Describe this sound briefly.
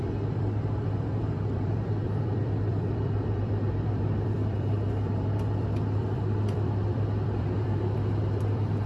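Airplane cabin noise in flight: the engines' steady, unbroken drone with a strong low hum under a wash of air noise.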